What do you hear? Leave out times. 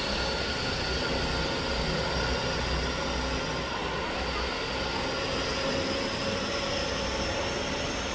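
Diesel locomotive (a JNR DE15) hauling the train out of the station, its engine heard loud and close from the adjoining passenger car, described as powerful.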